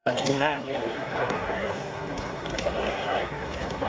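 Players and spectators calling out on an outdoor football court, with a few thuds of the ball being kicked and bouncing on the hard surface. The sound cuts out briefly just after the start.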